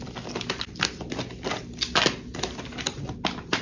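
Wooden tangram sets in their wooden trays being handled, giving a run of irregular light wooden clicks and knocks.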